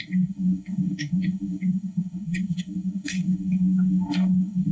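Scattered small clicks and ticks of a tiny screwdriver and loose screws being handled while the screws are backed out of a laptop's metal bottom panel, over a low steady hum.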